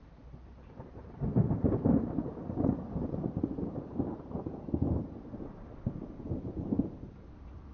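Rolling thunder rumbling in long, uneven swells, starting about a second in and easing off near the end.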